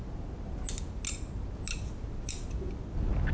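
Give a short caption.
Wooden chopsticks clicking and tapping as they pick sashimi from a woven bamboo tray.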